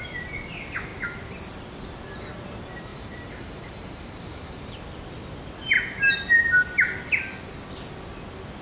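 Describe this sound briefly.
Songbirds singing: short phrases of chirps, whistles and clicking notes come in four main bursts, with odd single notes between them, over a steady background hiss.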